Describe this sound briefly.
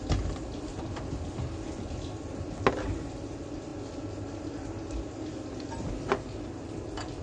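Steady running water hissing throughout. A few sharp clicks and knocks of hands and tools on the engine come over it.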